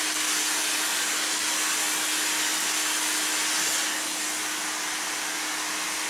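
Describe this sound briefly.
Electrolux Super J canister vacuum running steadily as its nozzle is worked over the floor.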